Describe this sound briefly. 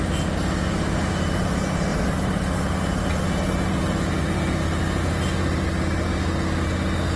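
Wirtgen W1900 cold milling machine at work: its diesel engine holds a loud, steady drone under load, mixed with a rough grinding noise from the milling drum and conveyor cutting and carrying asphalt.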